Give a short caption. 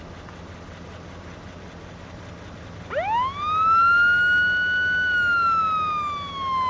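A siren winding up.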